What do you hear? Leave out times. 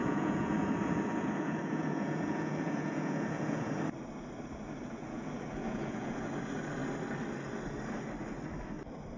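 Electric 1/10-scale RC crawler (MST CFX with an RC4WD 20T motor) driving off-road: a steady whirr of motor and gears mixed with tyre and terrain noise, changing abruptly several times.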